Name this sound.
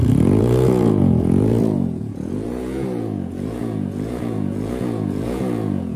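motorcycle engine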